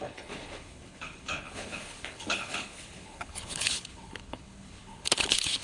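Scattered rustling and clicking from a camera or phone being handled, which grows into a louder, dense run of clicks and scrapes about five seconds in.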